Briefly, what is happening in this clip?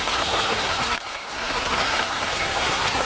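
Water gushing steadily from a garden hosepipe.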